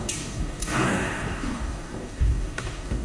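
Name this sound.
room movement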